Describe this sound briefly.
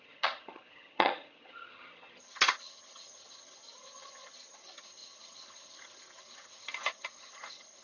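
Scattered metallic clinks and knocks, a few ringing on briefly, as cast-iron stove parts made from manhole covers and frames are handled and brushed with heat-resistant paint.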